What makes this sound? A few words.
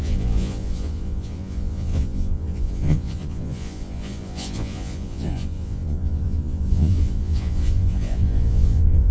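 car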